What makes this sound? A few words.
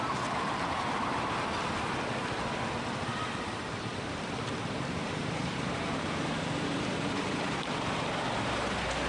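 ambient noise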